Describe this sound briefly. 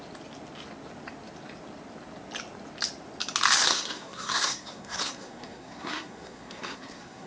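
Close-miked eating: biting into and chewing crispy fried chicken.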